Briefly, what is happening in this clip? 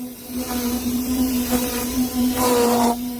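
Tornador Vac air-powered vacuum running.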